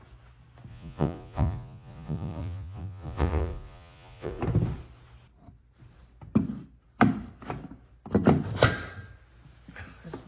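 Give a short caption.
An EV charging connector and its heavy cable being handled at a wall-mounted charger: a dozen or so separate knocks and clicks at irregular intervals as the plug is lifted from its holster and the cable is moved.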